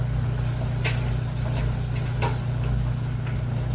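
A saucepan of seasoned broth simmering on an electric stovetop: a steady low hum with a few light ticks, the clearest about a second in.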